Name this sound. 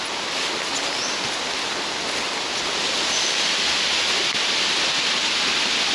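ambience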